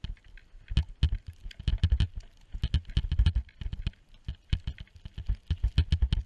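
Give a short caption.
Wind buffeting and a dense run of irregular knocks on an action camera's microphone while riding fast through deep powder snow. There is a heavy low rumble and no steady tone.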